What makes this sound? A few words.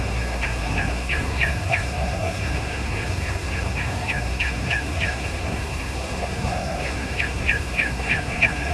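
bird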